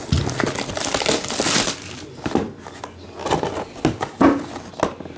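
Plastic shrink wrap crinkling and tearing as it is pulled off a sealed trading-card box. After that come a few light taps and clicks of cardboard as the box lid is lifted.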